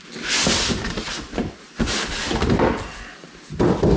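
Cardboard product box being slid out of its cardboard sleeve and handled: two stretches of scraping and rustling, then a few sharp knocks near the end.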